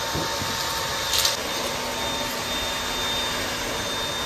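Cordless stick vacuum running steadily, with a high motor whine over its rushing airflow. It gets briefly louder about one and a half seconds in.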